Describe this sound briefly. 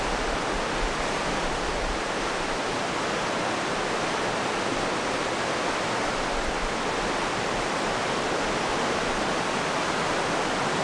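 Steady rush of a fast mountain river running through a narrow rock gorge.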